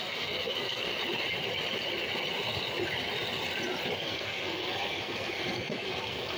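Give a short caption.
Heavy stream of water gushing from a tube-well pump's PVC discharge pipe into a concrete tank, with the pump's engine running steadily beneath it.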